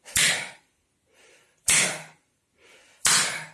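A gloved hand slapping a man's bare chest hard in a percussive chest massage: three sharp slaps about a second and a half apart, each with a short rush of breath as he exhales on the strike, and faint breaths between.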